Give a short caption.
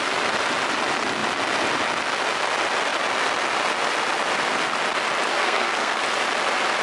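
Rain pouring steadily in a storm, an even hiss with no letup.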